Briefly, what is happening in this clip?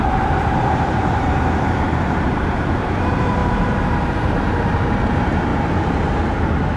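Fire engine and ladder truck responding with their warning sirens and horns sounding steadily, over the rumble of their diesel engines and street traffic.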